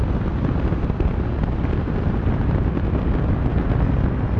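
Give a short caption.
BMW E60 M5 with a Hamann exhaust driving at a steady speed: a constant low rush of wind and road noise, with the car's V10 engine running under it.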